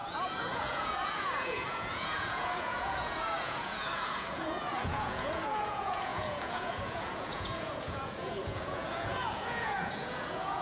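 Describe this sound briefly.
A basketball bouncing and thudding on a hardwood gym floor during live play, over a steady bed of spectator chatter and shouts, echoing in a large gym.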